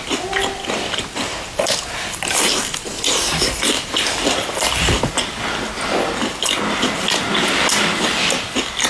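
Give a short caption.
Close-miked biting and chewing of a thin, large round biscuit, with irregular crunchy clicks and mouth sounds throughout.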